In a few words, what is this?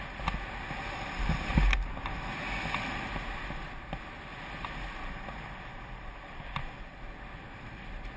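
skis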